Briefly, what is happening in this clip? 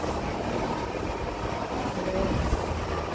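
A steady low mechanical hum over a constant noisy background.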